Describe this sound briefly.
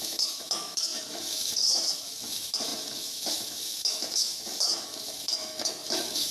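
Prawns, onion and ground spices frying in butter in a pan, with a steady sizzle, while a utensil stirs and scrapes against the pan in a repeated rhythm; the spices are roasting until fragrant.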